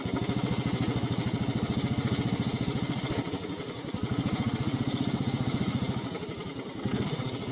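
Royal Enfield Classic 350's single-cylinder engine running under way at low speed, a steady fast beat. The throttle eases off twice, about halfway through and again near the end, and then picks up.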